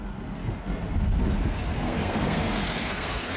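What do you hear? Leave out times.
Sea waves crashing over a seawall onto a paved promenade.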